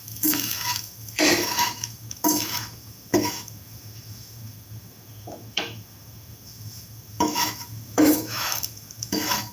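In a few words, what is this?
spatula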